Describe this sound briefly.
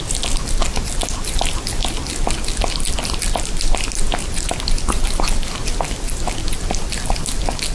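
A Pomeranian biting and chewing a soft carob-coated dog cake made mostly of sweet potato and chicken.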